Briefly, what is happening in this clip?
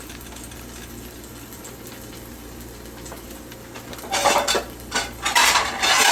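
A quesadilla frying in oil in a pan with a faint steady sizzle.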